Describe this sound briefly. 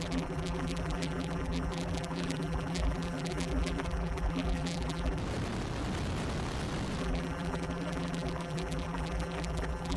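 Open-cockpit biplane in flight: a loud, steady rush of slipstream wind buffeting the microphone, mixed with the engine's running noise.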